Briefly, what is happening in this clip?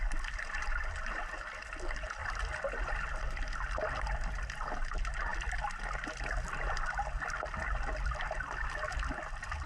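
Water gurgling and sloshing around a snorkeling camera, with a steady low rumble and many small scattered clicks.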